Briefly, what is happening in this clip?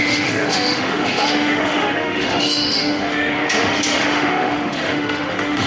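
Basketball game in a gym hall: a ball bouncing on the hardwood and voices of players and spectators.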